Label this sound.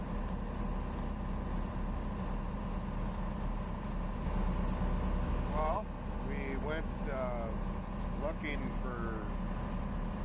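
boat engine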